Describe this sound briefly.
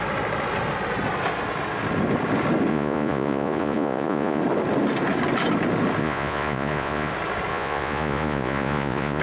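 JCB backhoe loader's diesel engine running under varying load as the machine works, with a few sharp knocks.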